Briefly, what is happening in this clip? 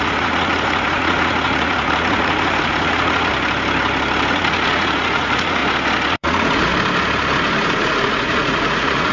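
Heavy crane truck's diesel engine running steadily at idle while it holds the load, with two very brief gaps in the sound.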